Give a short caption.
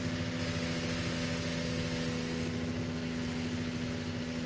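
McLaren MP4/2B Formula 1 car's TAG-Porsche 1.5-litre twin-turbo V6 idling steadily at an even pitch, with no revving.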